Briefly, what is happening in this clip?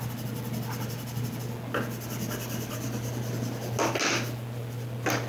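Colored pencil shading on paper: a few short scratchy strokes with quiet pauses between.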